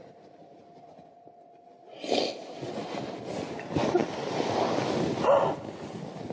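A woman sobbing in grief, starting about one and a half seconds in, with gasping, breathy cries and louder wails about three and a half and five seconds in. Before it, a faint steady hum.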